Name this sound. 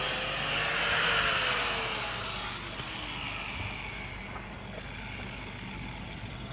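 grinder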